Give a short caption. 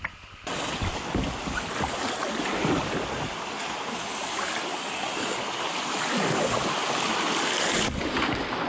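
River water rushing and rippling past a kayak as it is paddled down a shallow rocky river, with the splash of paddle strokes now and then.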